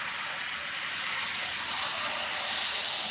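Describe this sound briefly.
Car tyres hissing through standing rainwater on a flooded road as traffic passes, swelling and easing as vehicles go by.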